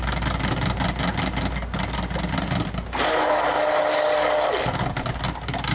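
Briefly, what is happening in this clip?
Handheld stick blender running in short pulses in a jug of soap batter, with a steady whine.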